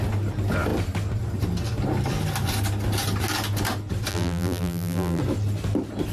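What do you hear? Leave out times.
Scissors snipping through the seal of a cardboard box.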